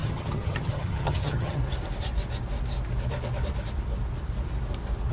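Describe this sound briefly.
Hands rubbing and smoothing the surface of a clay pot, giving soft, irregular scraping and brushing sounds over a steady low rumble.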